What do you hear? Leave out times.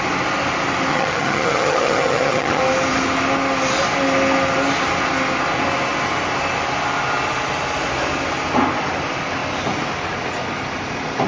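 Liebherr 946 crawler excavator's diesel engine and hydraulics working under load as it digs soil, with a whine that shifts in pitch. A few sharp knocks come through.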